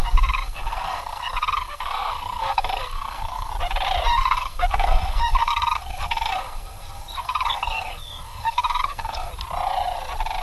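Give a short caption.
A flock of sandhill cranes calling, many calls overlapping without a break.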